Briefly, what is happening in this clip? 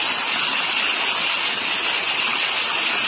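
Strong flow of water gushing over a concrete channel edge and splashing onto the ground below, a steady rushing sound.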